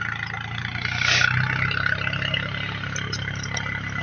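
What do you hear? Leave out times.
Scattered sharp clicks and taps as the contactor in a motor starter box is handled.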